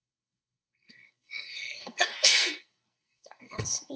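A boy sneezes once: a drawn-in breath builds for about half a second, then a loud sneeze bursts out about two and a half seconds in.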